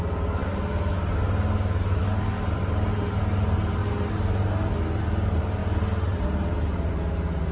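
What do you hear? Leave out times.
A 1979 Mercedes 307D's four-cylinder diesel engine running steadily, heard loud from inside the cab as the van is driven slowly.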